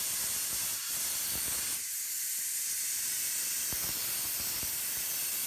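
Compressed air hissing steadily and loudly through an air chuck into a tire's valve stem with the core removed, inflating the tire to seat its bead on the rim. The hiss cuts off at the very end.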